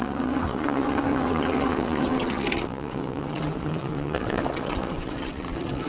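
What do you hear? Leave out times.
Traxxas TRX-4 RC crawler's electric motor and gearbox whining as it drives through shallow river water, the pitch wavering up and down with the throttle, over splashing water and scattered clicks.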